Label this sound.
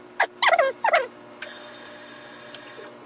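shears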